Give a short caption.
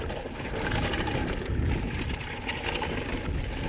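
Wind rushing over a GoPro action camera's microphone as a mountain bike rolls down dirt singletrack.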